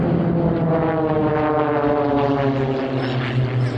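Propeller engines of a formation of aerobatic display monoplanes passing overhead. Their drone falls steadily in pitch from about a second in as they go by.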